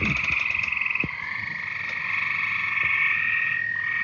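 A chorus of frogs calling in steady, overlapping high trills, with no break. A second, slightly lower trill joins about one and a half seconds in.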